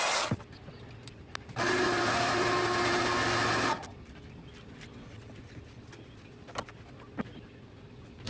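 A handheld router running on plywood stops about half a second in. About a second later a steady motor hum runs for two seconds and cuts off. The rest is quiet apart from a few light knocks of wood being handled.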